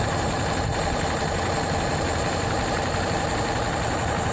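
Steady background machine hum with a faint high whine running under it.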